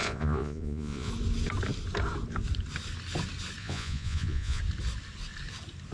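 Irregular knocks and thumps in a small fishing boat, over a low rumbling background, with a steady low hum for about two seconds near the start.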